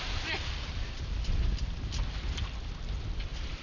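Wind buffeting the microphone on a sailboat under way, with water rushing along the hull. A short laugh comes about half a second in.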